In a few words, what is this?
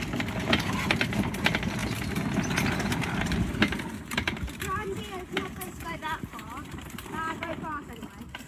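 toy tractor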